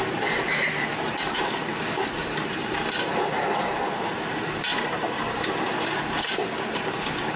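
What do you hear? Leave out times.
Popcorn popping in a popper with a clear plastic dome.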